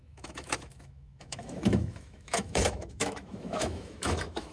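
Truck service-body tool drawers sliding shut and open, with a series of clacks and rattles from the drawers and the tools inside them. The loudest knocks come about two and three seconds in.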